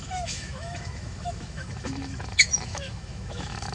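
Short faint squeaky calls from monkeys over a steady low background rumble, with a sharp click about two and a half seconds in, followed by a smaller one.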